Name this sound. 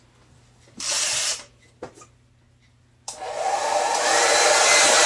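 hair dryer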